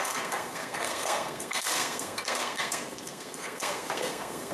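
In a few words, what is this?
light fixture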